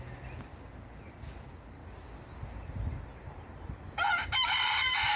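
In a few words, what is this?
rooster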